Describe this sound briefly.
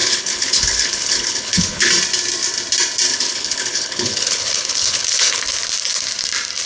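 Hot oil sizzling and crackling steadily on the stove.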